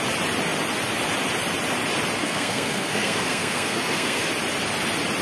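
Canal water pouring through open sluice gates and rushing down a steep, foaming chute, a steady, even rushing noise.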